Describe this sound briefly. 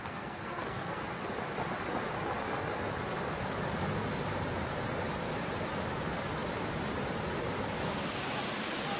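Muddy floodwater rushing steadily down a wadi in a flash flood, a continuous noise of churning water.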